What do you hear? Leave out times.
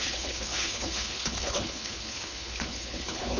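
Metal spatula stirring and scraping grated cauliflower around a metal kadhai, with irregular clicks and scrapes against the pan and the mixture sizzling beneath. The cauliflower is fully fried and coriander leaves are being mixed in.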